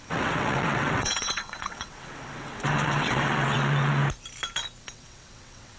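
Glass beer bottles clinking in two short clusters of light knocks, about a second in and again about four seconds in, between stretches of steady hiss that start and stop abruptly.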